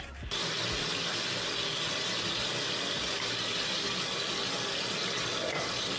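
Bathroom sink faucet turned on about half a second in, water running steadily into the basin, with one short clack near the end.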